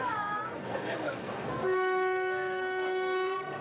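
Train horn sounding one steady note for nearly two seconds, starting about two seconds in, over the running noise of the train.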